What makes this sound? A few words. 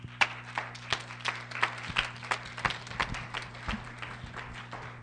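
applause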